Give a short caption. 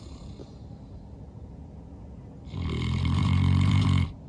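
A sleeping St. Bernard snoring loudly.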